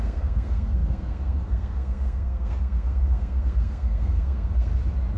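Steady low rumble of a Metra commuter coach's wheels running on the rails, heard from inside the passenger car while the train moves, with an occasional faint click.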